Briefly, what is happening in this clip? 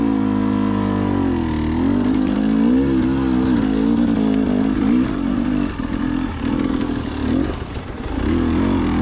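KTM 300 XC-W two-stroke dirt bike engine running under the rider, its revs rising and falling with the throttle as it picks its way over rocks.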